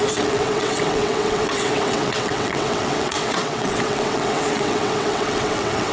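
Several sharp plastic clicks and taps as a stone-weighted plastic tub and the CD and cardboard disc on top of it are handled and turned, the loudest pair about three seconds in, over a steady background hum.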